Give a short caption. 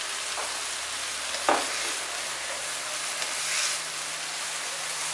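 Shredded cabbage and carrot sizzling in oil in a frying pan, a steady hiss.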